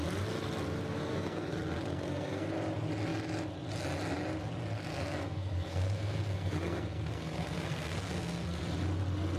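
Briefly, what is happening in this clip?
Several demolition-derby car engines running and revving at once, their pitch rising and falling over and over.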